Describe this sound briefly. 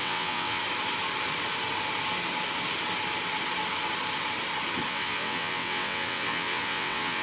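Vertical band sawmill blade ripping lengthwise through a coconut log, a steady high hiss of sawing.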